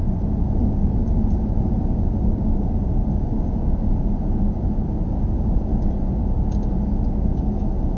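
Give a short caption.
Car driving along a town road: steady engine hum and road rumble.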